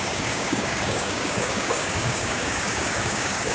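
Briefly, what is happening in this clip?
Small mountain stream cascading over boulders in a rocky bed: a steady, even rush of water.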